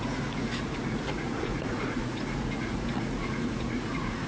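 Antique French mantel clock movement (c. 1855, Vincent) ticking faintly and steadily, with a few louder clicks among the beats.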